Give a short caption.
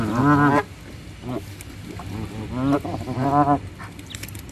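Canada geese calling close by.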